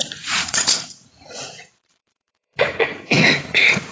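Cut pointed gourd pieces dropped by hand into a kadai of hot oil, with a spatula against the pan: a few scattered knocks and scrapes, the loudest about three seconds in. The sound drops out completely for about a second midway.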